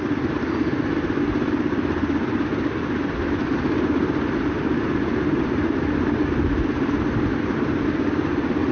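Tomato and spice masala sizzling steadily in a karai on the stove burner while it is stir-fried.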